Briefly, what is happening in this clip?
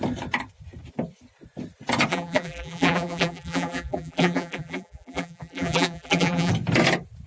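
Kia Cerato's metal door check being worked out through an opening in the bare steel door shell.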